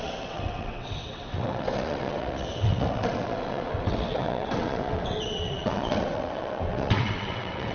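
Racketball rally on a squash court: the ball cracking off strings, front wall and floor about once a second, the hits echoing in the enclosed court, with short high squeaks between them.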